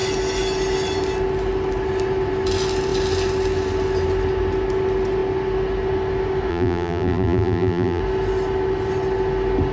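Induction cooktop humming steadily with one constant tone, while a pan is handled on it: a few light knocks as it is set back down on the glass top about six and a half seconds in, and a small knock near the end as a silicone spatula works in the pan.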